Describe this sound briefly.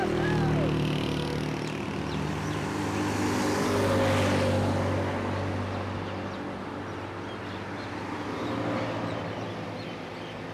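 Road vehicle engines running, with a vehicle passing close by.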